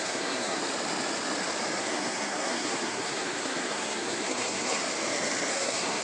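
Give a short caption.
Muddy floodwater rushing over rocks at a small waterfall, a steady rush of whitewater with a strong current.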